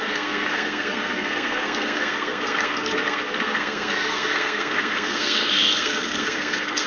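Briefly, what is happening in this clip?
Potter's wheel running with a steady hum while wet hands squelch and slosh against the spinning clay and slip, pulling up the walls of a tall vase.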